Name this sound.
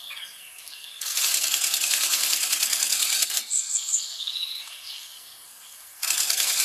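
buzzing noise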